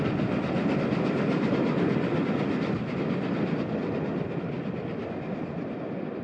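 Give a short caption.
Flying Scotsman, an LNER A3 three-cylinder 4-6-2 steam locomotive, working its train away along the main line.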